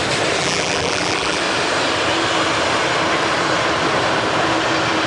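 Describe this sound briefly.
A train passing on the track.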